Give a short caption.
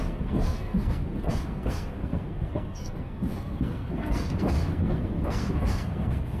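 Freight train's container flat wagons rolling past while pulling away from a stop, their wheels clacking over the rail joints again and again over a steady rumble.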